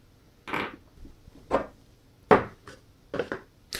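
Handling noise from a compact flashlight and its 18650 extension tube being picked up and set down on a wooden tabletop: about five short knocks and clacks, the loudest a little past halfway.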